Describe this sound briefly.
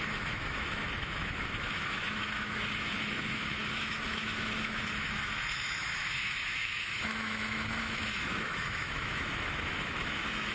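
Freefall wind rushing over a head-mounted camera's microphone, loud and steady.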